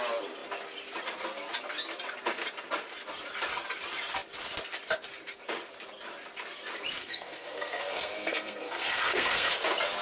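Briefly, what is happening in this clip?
Black adhesive tape being pulled off its roll in short crackling rips and pressed down onto wooden boards, in several bursts of rapid clicks with quieter rubbing between.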